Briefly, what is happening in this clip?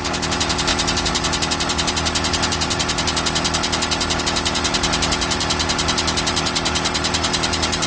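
Hydraulic press pump running steadily under load with a rapid, regular pulsing over a low hum while the ram slowly compresses a sponge.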